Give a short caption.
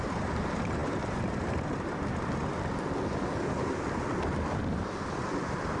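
Wind buffeting an action camera's microphone while riding along a path, a steady loud rumbling rush with road noise underneath.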